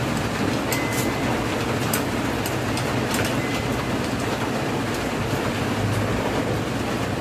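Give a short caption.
Light metallic clicks and taps of nuts and a small wrench on a scooter steering-damper bracket as the bolts are fitted and tightened.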